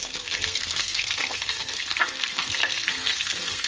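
Thick-sliced onions sizzling and crackling as they are pushed from a plate into hot oil in a frying pan, with a wooden spatula scraping them in.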